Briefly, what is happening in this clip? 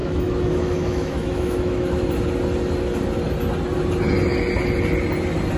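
Schindler 9500AE inclined moving walkway running under load, a steady mechanical hum and rumble with a steady low tone.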